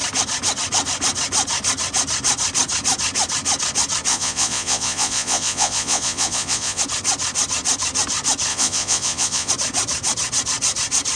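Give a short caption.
Thin-bladed hand saw cutting through a square hardwood post, the blade rasping back and forth in quick, even strokes.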